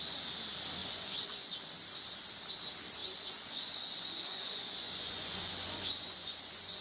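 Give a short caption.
A chorus of cicadas buzzing steadily.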